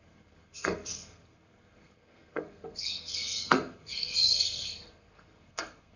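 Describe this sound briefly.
Birds chirping in short, scattered bursts, with a few sharp clicks in between.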